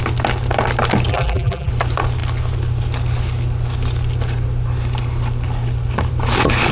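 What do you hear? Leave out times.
Hands crushing and breaking crumbly pressed-powder balls in a tray of loose powder.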